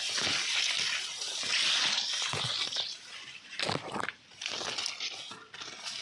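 Pearl millet (bajra) leaves and stalks rustling and crinkling as someone pushes through the standing crop, with a few sharp snaps, the loudest about three and a half seconds in.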